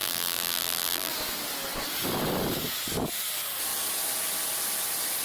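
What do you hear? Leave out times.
Angle grinder with a thin cutting disc cutting a notch into a car alternator's aluminium rear end housing. Its motor pitch sags and recovers as the disc bites.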